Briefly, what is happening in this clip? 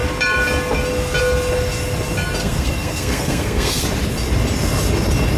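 A steam locomotive's multi-note chime whistle blows.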